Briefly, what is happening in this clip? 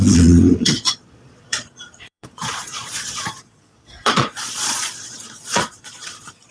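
Clear plastic bag rustling and crinkling in irregular bursts as it is handled and wrapped around a portable butane stove, with a few sharper clicks.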